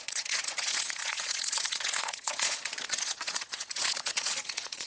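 Foil wrapper of a 2004 Fleer Skybox Limited Edition football card pack crinkling and crackling as it is torn open by hand, a dense, continuous run of fine crackles.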